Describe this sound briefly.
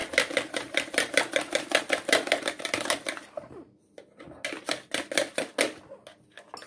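Spiral wire whisk beating eggs in a plastic bowl: a rapid, even run of clicks as the wire strikes the bowl.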